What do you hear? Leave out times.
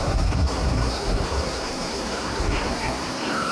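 Forest ambience: a steady high insect drone.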